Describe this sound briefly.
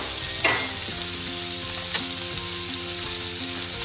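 Sliced sujuk sausage frying in foaming butter and oil in a nonstick pan: a steady sizzle with scattered sharp pops and spatters.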